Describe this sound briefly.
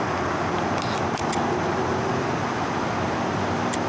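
Steady outdoor background noise, with a faint, fast, even high pulsing.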